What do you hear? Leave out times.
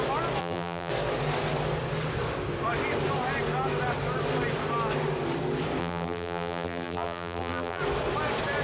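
Several IMCA Modified dirt-track race cars' V8 engines running continuously as the cars circle the track.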